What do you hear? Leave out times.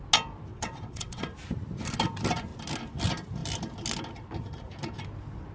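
Socket ratchet clicking in quick runs as it turns a brake caliper bolt, with several louder sharp metal knocks in between.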